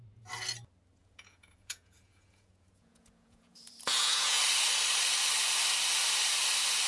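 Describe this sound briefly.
A few brief knocks.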